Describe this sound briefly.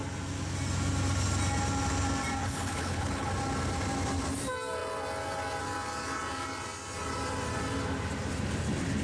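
Diesel freight locomotive horn sounding a multi-note chord in three blasts.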